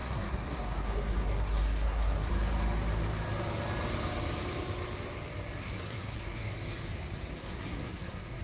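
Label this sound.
vehicle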